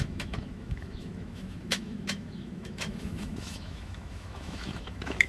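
Scattered light clicks and knocks of camping gear being handled, a folding camp table and a gear bag, over a low steady rumble. A short high chirp comes near the end.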